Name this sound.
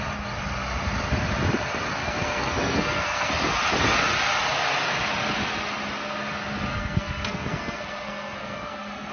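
tractor engine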